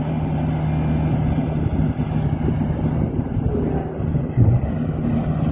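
Rice combine harvester's diesel engine and threshing machinery running steadily, a constant low drone, with one brief low thump late on.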